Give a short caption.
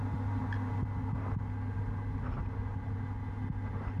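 Milling machine running steadily while a 1/8-inch end mill cuts a slot through a casting, with irregular small ticks from the cutter and chips.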